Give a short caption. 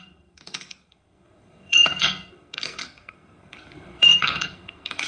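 Ice cubes being put into drinking glasses from a steel spoon, each one landing with a sharp clink against the glass.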